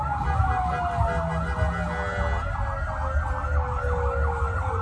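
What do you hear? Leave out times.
Several emergency-vehicle sirens at once.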